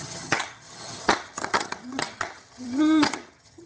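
Bubble wrap crackling and popping in a run of sharp, irregular snaps as the man bound in it is stirred, with a short moan about three seconds in.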